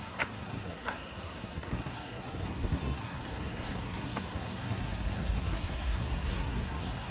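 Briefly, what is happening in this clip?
Street ambience dominated by a steady low rumble.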